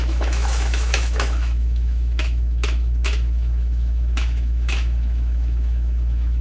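Peanut butter M&Ms being handled and counted out by hand: a brief rustle about half a second in, then scattered light clicks of candy shells, over a steady low hum.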